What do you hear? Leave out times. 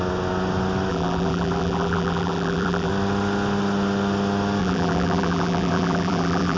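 Tandem paramotor's engine and propeller running in flight, over a rush of air.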